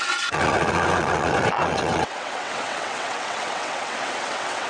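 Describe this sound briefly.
A few knocks and clicks.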